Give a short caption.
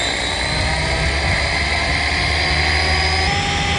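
Blade 500X electric RC helicopter spooling up.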